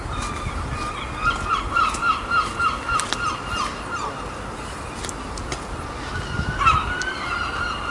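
Birds calling in quick runs of short, repeated notes, about four or five a second: one run from about one to three and a half seconds in, another from about six and a half seconds in. A low steady rumble lies beneath.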